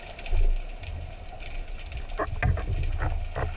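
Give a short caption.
Water sloshing and bubbling against an underwater action camera's housing, with scattered knocks and low bumps.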